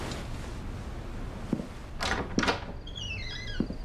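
A wooden door being opened: a thump and two short scrapes, then a creaking hinge squeal that falls in pitch in small steps, and a heavy footstep near the end.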